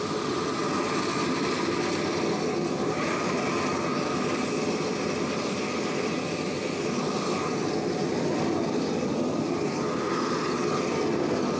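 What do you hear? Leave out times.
Propane weed-burner torch burning steadily, its flame a loud, even rush.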